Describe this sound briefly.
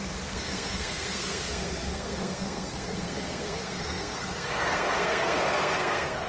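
Water jets of a WashTec automatic car wash spraying over the car's windshield and body, heard from inside the cabin as a steady rushing noise.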